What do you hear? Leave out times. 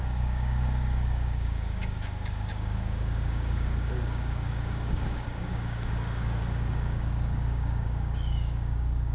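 Car engine running, heard from inside the cabin.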